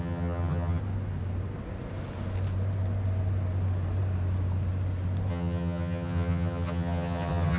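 Steady low engine drone, with a few faint clicks near the end.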